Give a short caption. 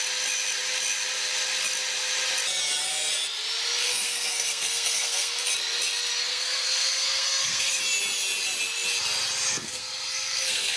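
Electric angle grinder running and grinding a steel leaf-spring knife blank: a high motor whine over a harsh grinding hiss. The whine falls and recovers in pitch several times as the disc is pressed into the metal.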